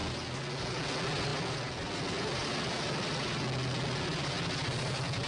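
A large engine running steadily, without revving.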